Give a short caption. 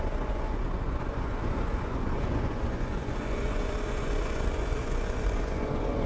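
Sport motorcycle's engine running steadily at highway speed under heavy wind rush on the microphone.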